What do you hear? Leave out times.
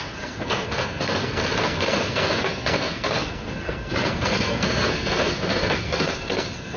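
Empty open coal hopper cars rolling past, their wheels clattering rapidly.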